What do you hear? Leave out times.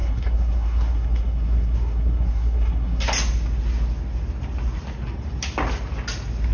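Steel sparring swords clashing.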